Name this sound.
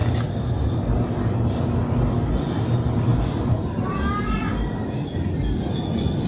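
rooster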